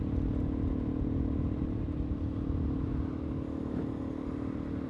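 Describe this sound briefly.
Suzuki DR-Z400E's single-cylinder four-stroke engine running steadily while riding.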